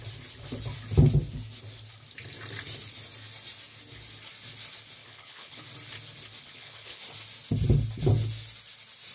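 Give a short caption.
Hands washing pumpkin pieces in a stainless steel kitchen sink, with water splashing and dripping and a steady hiss.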